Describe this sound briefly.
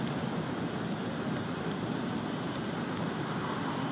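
Shinkansen bullet train running at speed, heard from inside the passenger cabin as a steady rushing rumble.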